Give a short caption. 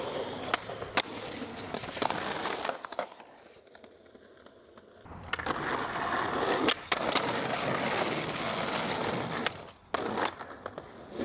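Skateboard wheels rolling over concrete, broken by sharp wooden clacks of the board popping and landing several times. The sound stops and restarts abruptly a few times.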